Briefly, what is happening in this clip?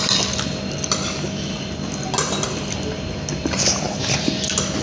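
Spoon clinking and scraping against a ceramic plate while eating rice and soup.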